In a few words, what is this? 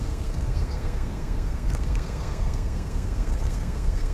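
fish splash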